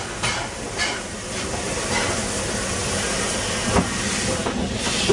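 Steam hissing steadily from around the wheels and cylinders of the LNER A4 Pacific locomotive 60019 Bittern, with a few short louder gusts in the first second. A single knock comes about four seconds in.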